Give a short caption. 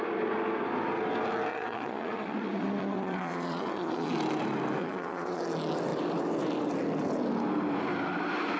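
Engines of a pack of race trucks running hard around an oval, several engine notes overlapping.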